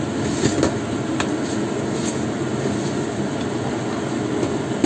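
Soup boiling in a wok on a gas burner: a steady bubbling and burner noise, with a few small pops.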